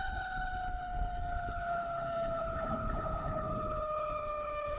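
Emergency siren holding one steady tone that slowly falls in pitch, over a low rumble of the moving motorcycle.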